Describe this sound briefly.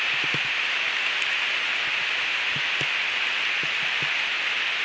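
Heavy rain falling on a forest canopy as a steady hiss, with scattered soft thuds of large drops at irregular moments.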